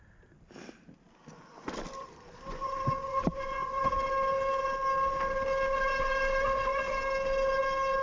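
Mountain bike disc brakes squealing as they are held on a steep descent: a steady squeal that starts about one and a half seconds in and holds for some six seconds, over the rumble and rattle of the tyres on loose gravel.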